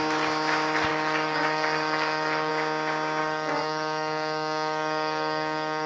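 Harmonium and tanpura sounding a steady, buzzy drone on a single tonic pitch, with a shimmer from the tanpura strings, as the accompanists set the drone for a Hindustani classical vocal recital.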